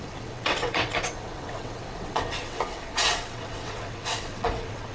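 A metal spoon clinking and scraping against a stainless steel saucepan, with irregular sharp clinks and one longer scrape in the middle, as cornstarch slurry is stirred into simmering palm sugar syrup to thicken it.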